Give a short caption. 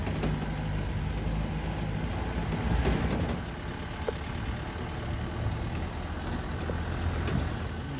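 Jeep driving on a rough dirt road.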